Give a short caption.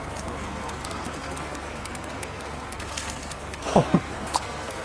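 Sea water lapping and washing against shoreline rocks, a steady noise with small splashy ticks.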